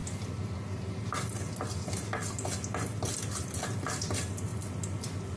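Whole cumin, fennel seeds and peppercorns sizzling and crackling in hot oil in a clay pot while a spatula stirs them, with irregular sharp clicks and taps against the pot, several a second.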